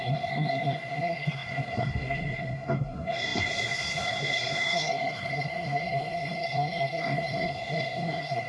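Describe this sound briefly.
Narrow-gauge park train running with wheels clicking and knocking over the rail joints.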